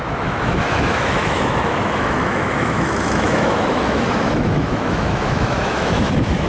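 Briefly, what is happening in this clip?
Continuous rushing roar of a volcanic eruption, with a lava fountain and ash jetting from the vent, mixed with wind buffeting the microphone.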